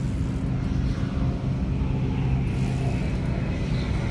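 Line being pulled by hand off a Shimano Katana 4000 HG spinning reel, which clicks in two short runs, over a steady low rumble.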